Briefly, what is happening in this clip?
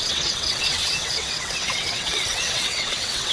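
Outdoor rural ambience: many small birds chirping over a steady high hum.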